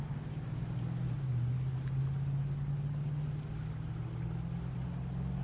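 Steady low engine hum, its pitch shifting slightly about a second in.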